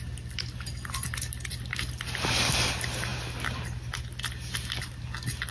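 A cat licking lickable treat paste from a saucer: faint, quick, irregular wet lapping clicks over a low steady hum.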